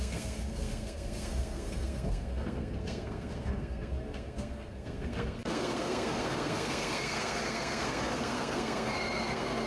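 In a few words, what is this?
train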